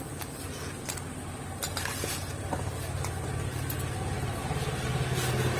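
A motor vehicle's engine running, a low hum that grows steadily louder as it approaches, with a few faint clicks in the first half.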